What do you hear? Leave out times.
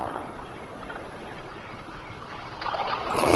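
Small waves washing up a pebble beach.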